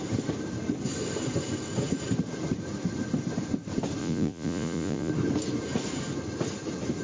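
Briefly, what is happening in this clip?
Moving passenger train, heard from its coach: a steady rumble of wheels running on the rails, with a few sharp knocks from the track.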